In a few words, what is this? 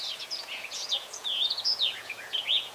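frying eggs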